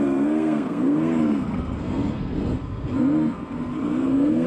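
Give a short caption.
Dirt bike engine being ridden hard, its pitch rising and falling constantly as the throttle is worked and gears change.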